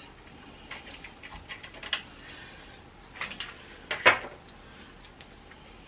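Light clicks and taps of small sewing machine parts being handled, with one sharper click about four seconds in.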